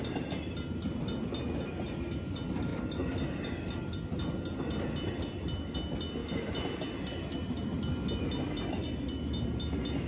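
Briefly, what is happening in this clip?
Empty BNSF freight cars rolling steadily past at close range, a continuous rumble of steel wheels on rail. A grade-crossing bell rings steadily over it.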